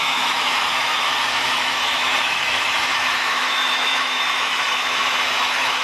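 Conair 1875 hand-held hair dryer running steadily on its cool-shot setting: a constant rush of air with a faint steady hum.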